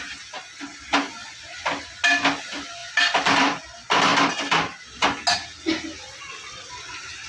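Metal spoon clinking, knocking and scraping against an aluminium cooking pot while stirring sambar: a quick run of sharp clinks that stops about six seconds in.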